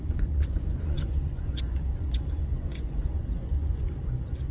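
Car cabin noise while driving: a steady low engine and road rumble, with a light click repeating a little under twice a second.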